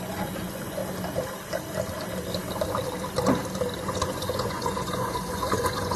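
Kitchen faucet running a steady stream of tap water into a small glass, filling it.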